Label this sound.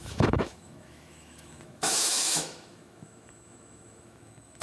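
coolant sprayer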